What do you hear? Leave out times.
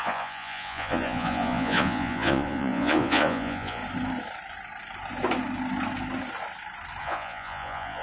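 Heavy diesel machinery working to free a tractor bogged in paddy-field mud: an engine ticks over unevenly with a few knocks.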